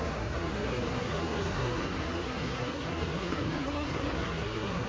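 Steady low rumble and hiss of background noise with no distinct event.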